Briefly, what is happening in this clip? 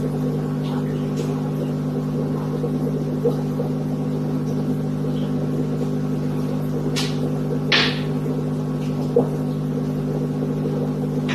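Steady electric hum of an aquarium pump running, with scattered short clicks.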